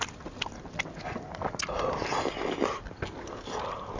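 A person eating close to the microphone: chewing and slurping mouthfuls of starch-coated pork in spicy broth, with many small sharp clicks and a noisier slurping stretch about halfway through.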